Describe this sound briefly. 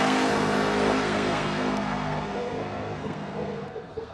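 Supercharged nitro-burning AA/FC funny car engines running at high revs on the drag strip.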